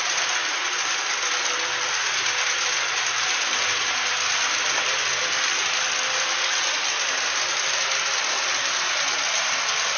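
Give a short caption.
N-gauge model electric trains, a 209 series set and an E259 series Narita Express, running on the track: a steady, dense mechanical rattle of wheels over rail joints and small motors.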